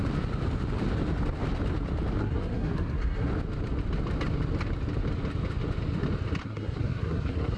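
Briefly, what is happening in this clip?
Cruiser motorcycle running at highway speed on a blown-out rear tyre: heavy wind rush and low engine and road rumble with a few scattered knocks.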